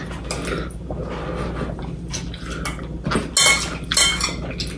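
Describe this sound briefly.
Metal cutlery clinking and scraping against ceramic soup bowls while eating, in quick runs of sharp clinks with a short ring. There are two busy runs, with a quieter stretch in between.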